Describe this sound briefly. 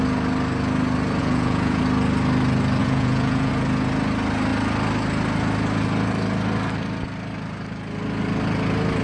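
Small off-road buggy (UTV) engine running as it drives a dirt trail, its note rising and falling with the throttle.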